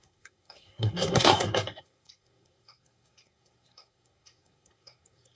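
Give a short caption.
Scattered light clicks and taps of a utility knife blade and hands working on the small plastic parts of a Polaroid SX-70 camera.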